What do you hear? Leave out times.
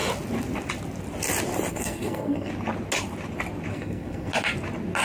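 Close-miked eating of spicy instant noodle soup: scattered bouts of chewing and slurping mouthfuls, with short sharp clicks of a wooden spoon against the stone mortar, separated by quiet gaps.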